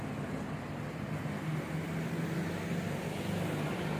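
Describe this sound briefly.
Traffic on a highway: the steady drone of a large vehicle's engine passing close by.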